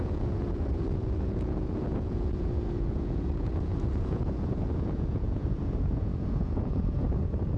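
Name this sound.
motorcycle engine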